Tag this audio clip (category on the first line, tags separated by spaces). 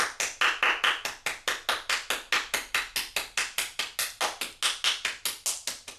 Sound effects > Human sounds and actions
person solo indoor NT5 clap AV2 XY individual Tascam Solo-crowd Applauding FR-AV2 Applaud clapping Applause Rode